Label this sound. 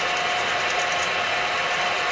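ventilation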